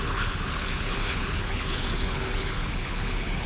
walking in the Park, Footsteps, Traffic Sound
25 July 2015, ~20:00